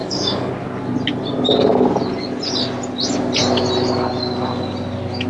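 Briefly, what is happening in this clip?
Small birds chirping and calling over and over in short high notes, some rising and some falling, over a low steady background hum.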